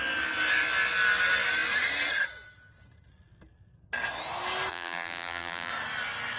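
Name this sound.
circular saw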